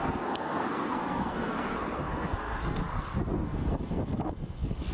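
Wind rushing over a GoPro's microphone on a moving bicycle, a loud rumbling hiss mixed with tyre noise from paving and road. From about halfway through it turns choppier, with short uneven knocks.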